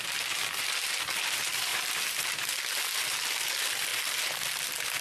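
Sheets of packing paper crinkling and crackling continuously as they are handled and pulled open to unwrap a bottle.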